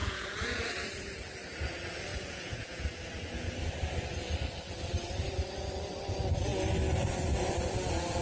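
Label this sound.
drone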